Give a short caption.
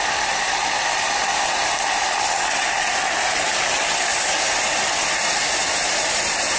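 Liquid nitrogen being poured into a glass bowl over a stepper motor and boiling off with a steady hiss.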